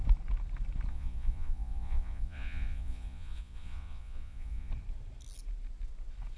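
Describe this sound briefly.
Wind rumbling on an action camera's microphone, over water slapping and splashing against a plastic kayak hull where a hooked tarpon is being brought alongside.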